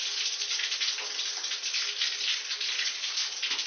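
Tap water running and splashing into a basin as a flat wet mop pad is rinsed in it, the mop worked back and forth through the stream with a steady uneven splashing.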